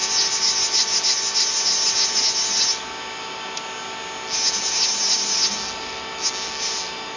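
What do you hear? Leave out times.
Ace LT-20 CNC lathe running with a steady hum.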